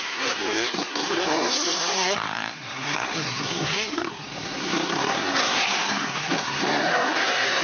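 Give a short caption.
Motocross dirt bike engine revving up and easing off as it goes through the corners, its pitch rising and falling again and again, with a few short lulls.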